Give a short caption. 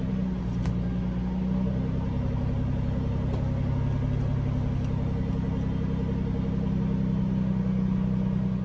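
Toyota 4Runner's 4.0-litre V6 starting.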